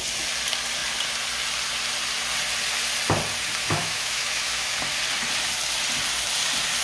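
Blanched squid, onion and carrot sizzling as they are stir-fried in oil over high heat in a pan, a steady frying hiss. A few knocks against the pan come as the food is stirred, the loudest about three seconds in.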